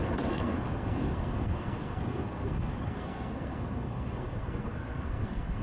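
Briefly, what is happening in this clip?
A small truck's engine running as it drives slowly along the street, over a steady street rumble.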